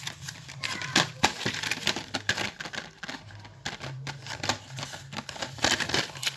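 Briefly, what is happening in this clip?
A cardboard box of felt-tip pens and its plastic wrapping being handled: crinkling with many quick clicks and taps.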